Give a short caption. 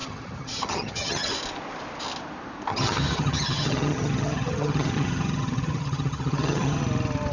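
Honda Super Cub with a 75cc bored-up four-stroke single and Takegawa exhaust being kick-started.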